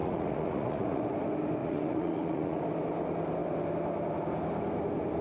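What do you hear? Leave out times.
Steady machinery drone inside a fireboat's below-deck compartment.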